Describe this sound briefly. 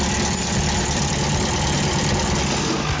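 VW Beetle's air-cooled flat-four engine idling steadily.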